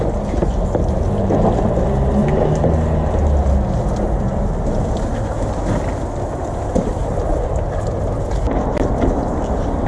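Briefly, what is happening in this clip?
Water-fed pole brush scrubbing window glass and frames while its jets spray water: a steady wash of brushing and water noise.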